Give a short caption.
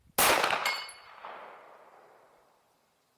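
A single shot from a 1911 pistol.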